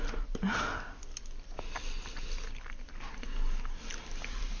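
Close-miked chewing and wet mouth sounds of someone eating poutine, with scattered small clicks and scrapes as a wooden fork picks through the food in an aluminium foil tray.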